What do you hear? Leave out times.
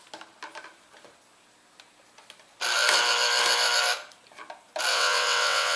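Small electric mini food chopper running in short pulses with a high, steady whirring whine.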